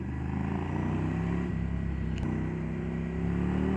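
Ducati Scrambler Icon's air-cooled L-twin engine running under way in traffic, its note shifting slightly with the throttle.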